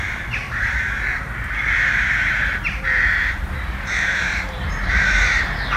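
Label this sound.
crow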